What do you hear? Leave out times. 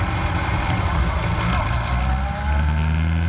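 Onboard sound of a middleweight sport bike's engine running at low speed.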